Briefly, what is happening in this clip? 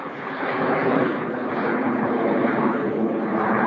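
A formation of CT-114 Tutor jets, each with a single turbojet, passing overhead with a steady jet roar that swells, eases off and swells again.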